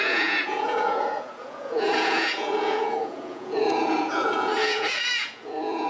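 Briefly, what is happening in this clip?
Black howler monkeys howling back and forth.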